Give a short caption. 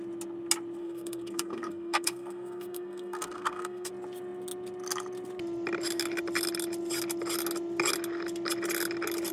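Rough stones clicking and knocking against each other and against a glass tank's black board base as they are set in place one at a time, with some scraping.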